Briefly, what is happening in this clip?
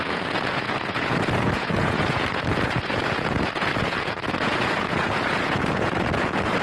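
Solid-fuel M-V rocket lifting off and climbing: the motor's exhaust makes a steady, dense crackling noise.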